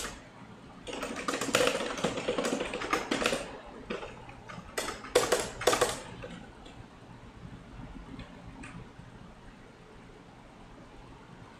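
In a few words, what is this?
keyboard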